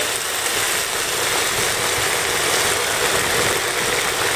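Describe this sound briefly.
Stir-frying in a wok: food sizzling steadily in hot oil while a metal spatula stirs and scrapes it, with occasional sharp taps of the spatula against the pan.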